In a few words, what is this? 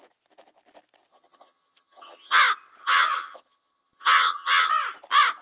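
crow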